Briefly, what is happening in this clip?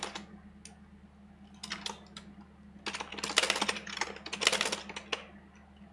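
Typing on a computer keyboard: rapid key clicks in bursts with short pauses between them.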